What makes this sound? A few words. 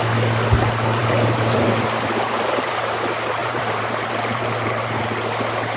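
stream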